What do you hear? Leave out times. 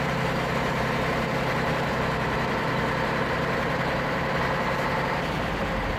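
Scania DSC 11.71 11-litre six-cylinder diesel of a 1997 Scania CN113CLL city bus idling, heard from inside the rear of the passenger cabin.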